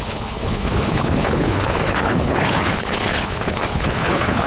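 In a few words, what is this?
drone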